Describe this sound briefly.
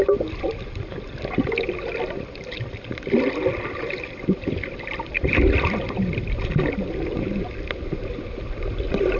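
Muffled water swishing and gurgling recorded under water, swelling and fading unevenly as a swimmer moves and strokes nearby, with a few sharp knocks.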